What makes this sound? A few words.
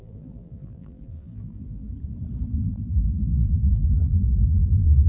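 rocket engine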